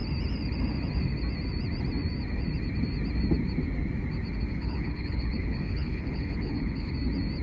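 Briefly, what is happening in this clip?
Hanshin 9300 series electric train running at speed, heard from inside the driver's cab.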